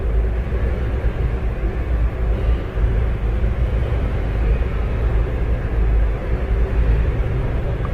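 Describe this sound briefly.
Steady background noise: a low rumble with a light hiss, unchanging and without distinct sounds.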